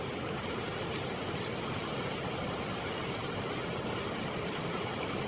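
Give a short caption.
Steady roar of water pouring over a dam spillway and rushing through rocky rapids.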